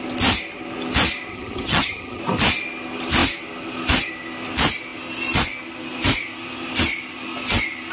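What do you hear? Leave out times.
Automatic bandsaw blade sharpener grinding a sawmill band blade tooth by tooth.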